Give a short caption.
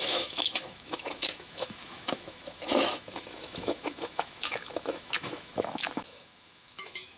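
Close-miked chewing of noodles and meat-stuffed fried gluten puffs: irregular wet mouth smacks and clicks that go on steadily.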